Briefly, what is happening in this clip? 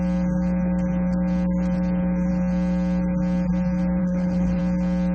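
Steady electrical hum: a low, unchanging drone with several fainter higher tones above it.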